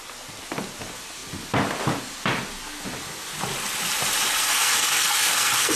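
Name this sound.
kitchen faucet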